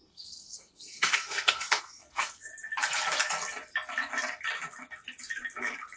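Raw almonds poured from a glass bowl into a plastic strainer basket, rattling down in several pours of many small hits, with a light ring from the glass bowl.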